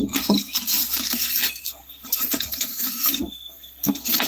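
Scattered light clicks and short rustles of fingers handling dry, rotting honeycomb in a wooden hive box, growing denser near the end as the comb is picked apart.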